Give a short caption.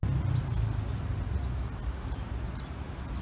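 Outdoor ambience: wind rumbling on the microphone, with faint, short bird chirps now and then.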